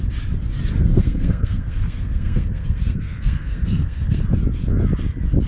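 Rhythmic scrubbing of an elephant's hide during its bath, about three or four rasping strokes a second.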